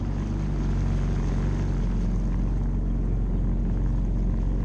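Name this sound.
jet ski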